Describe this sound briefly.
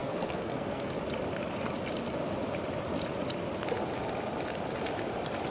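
Whole fish sizzling on a hot stone slab over a wood fire, a steady hiss with many small crackles.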